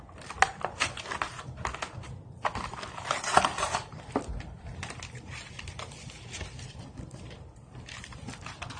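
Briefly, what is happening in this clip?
Paper wrapper and cardboard box of a fast-food burger crinkling and rustling as the burger is unwrapped, in irregular bursts with sharp crackles.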